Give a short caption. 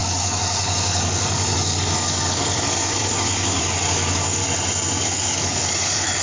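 WDG4D diesel freight locomotive running as it approaches and passes close by, its engine hum swelling to a peak.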